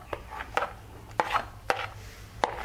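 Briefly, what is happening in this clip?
A metal spoon scraping and tapping on a plastic plate, pushing chopped onion, chilli flakes and curry leaves off into a bowl.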